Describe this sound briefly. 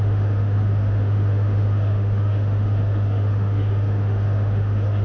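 Fokker 50 turboprop in cruise, heard on the flight deck: its PW100-series engines and six-blade propellers make one steady, loud low drone over a constant rush of air.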